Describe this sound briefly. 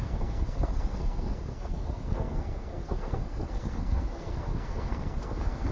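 Steady wind buffeting the microphone of a camera on a fast-moving electric mountain bike, with the rumble of its tyres rolling on a gravel road.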